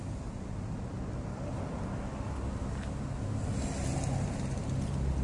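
Steady low rumble of motor vehicles, with faint hum bands and wind on the microphone.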